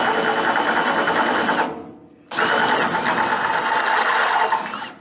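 Electric drill boring a 5/8-inch (16 mm) hole through steel, a steady motor whine over the chatter of the bit cutting. It runs in three stretches, stopping briefly about one and a half seconds in and again near the end.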